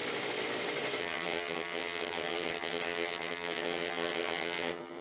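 Yamaha RX100's 98 cc single-cylinder two-stroke engine running on a factory test rig, a steady fast buzzing rattle. It drops away sharply near the end.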